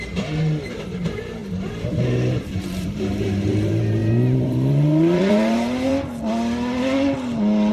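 Off-road rally car engine revving hard on a dirt course: the revs bob up and down several times as it turns round the barrel, then climb steadily as it accelerates away, the pitch dropping sharply twice at upshifts.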